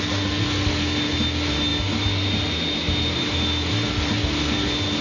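Sliding table saw running steadily as a walnut slab tabletop is fed along past its blade, a constant machine hum and hiss.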